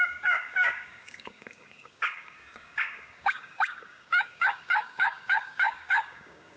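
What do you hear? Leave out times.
Rio Grande wild turkeys gobbling.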